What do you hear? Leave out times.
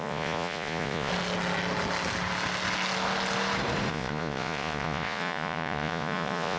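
Historic race cars passing on the circuit one after another, engines revving up and dropping pitch at each gear change or new car.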